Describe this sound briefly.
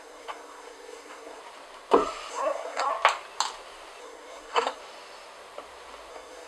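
Hand saddle-stitching leather.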